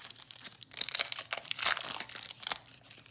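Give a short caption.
Shiny foil wrapper of a trading-card pack crinkling and tearing open in the hands, an irregular run of crackles and snaps.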